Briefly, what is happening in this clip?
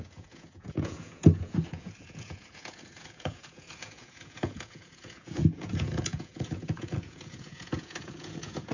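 An old plastic pickguard being prised and peeled off the top of a Gibson J-45 acoustic guitar with a thin blade: irregular small clicks, scratches and crackles as the stiff plastic flexes and the old adhesive slowly lets go. The pickguard is stuck fast and hard to remove.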